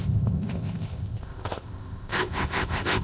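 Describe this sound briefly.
Curved-blade pruning saw cutting through a weathered log with fast, even back-and-forth strokes.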